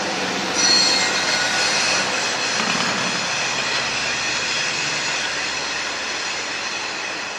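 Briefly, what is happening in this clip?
Loaded freight train's covered hopper cars rolling past on a curve.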